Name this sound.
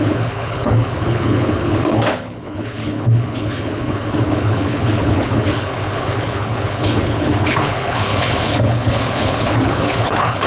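water tap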